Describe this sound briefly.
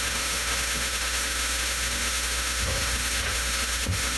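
Bean sprouts and cherry tomatoes frying in oil in a nonstick pan, with a steady sizzle. A few short sharp clicks and knocks are scattered through.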